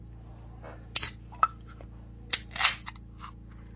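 A few sharp clicks and short bursts of rustling noise, clustered in the middle second or two, over a steady low electrical hum.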